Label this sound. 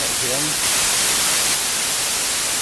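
static noise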